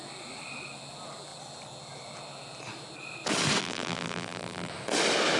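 Two loud firework shots from aerial consumer fireworks, about a second and a half apart, each fading over about a second, with quiet outdoor background before them.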